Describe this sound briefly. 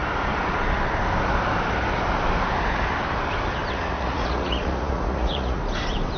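Outdoor evening ambience: a steady rushing noise.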